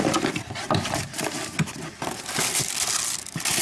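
Tissue paper crinkling and rustling as a cardboard gift box is opened and unpacked, with a sharp tap about a second in. The rustle grows denser in the second half.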